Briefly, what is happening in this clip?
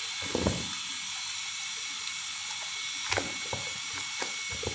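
A steady hiss in the kitchen with scattered clicks and knocks of utensils.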